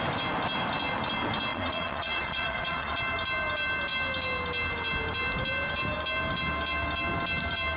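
Railroad grade-crossing warning bell starting suddenly and ringing steadily at about three strikes a second as the crossing's signals activate. Under it a tone slowly rises and falls twice, and a low rumble builds in the second half.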